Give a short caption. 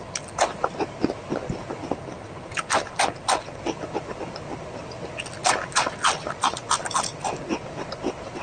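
A crisp round cracker being bitten and chewed close to the microphone: quiet clusters of small crunches come in groups, with short pauses between them.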